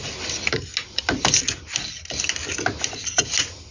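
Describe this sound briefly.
Vintage ratcheting PVC pipe cutter being worked on a plastic pipe: irregular metallic clicks and ticks from its ratchet pawl and jaws.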